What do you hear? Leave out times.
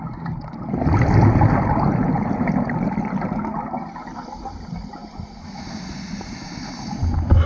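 Scuba diver's regulator breathing, heard underwater.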